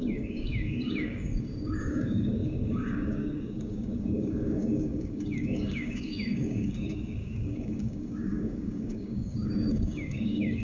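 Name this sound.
songbird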